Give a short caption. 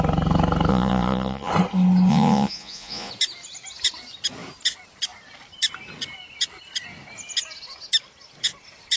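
A run of animal calls in separate clips.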